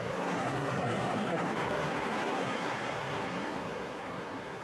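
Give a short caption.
Ocean surf: waves breaking and washing in.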